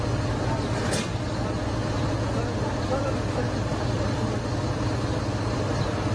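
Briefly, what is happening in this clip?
Fire engine's engine running with a steady low drone, with faint voices and a few light clicks in the background.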